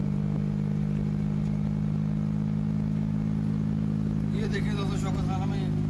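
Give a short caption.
Daihatsu Cuore's engine running at a steady cruise, heard from inside the cabin as an even, unchanging low hum.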